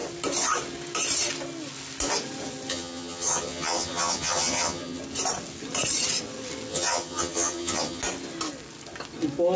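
Perforated steel spatula scraping and stirring scrambled egg masala across a hot pan in repeated, irregular strokes, with the food sizzling as it fries underneath.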